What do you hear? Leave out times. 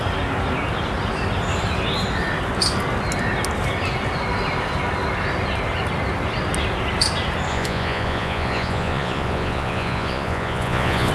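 Steady outdoor background noise with faint chirps and a few scattered sharp clicks.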